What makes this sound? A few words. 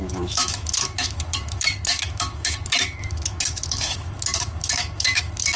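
tongs and pot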